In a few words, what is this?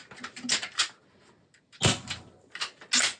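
air rifle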